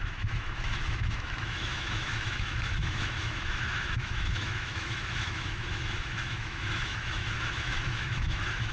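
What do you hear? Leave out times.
Giant Trance Advanced mountain bike riding fast over a rough stony track: tyre rumble and wind rushing over the camera microphone, with frequent knocks and rattles as the bike hits stones.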